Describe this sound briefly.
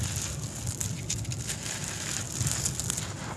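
Hands crushing a lump of dry cement-and-sand mix and crumbling the dry, gritty floor: a dense, irregular run of soft crunches and crackles as the grit breaks and falls.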